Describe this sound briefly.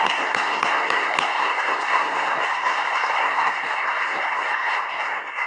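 Audience applause: a room full of people clapping.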